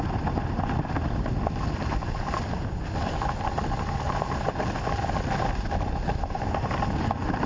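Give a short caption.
Snowboard sliding fast over packed snow: a steady rushing scrape of the board's base and edges.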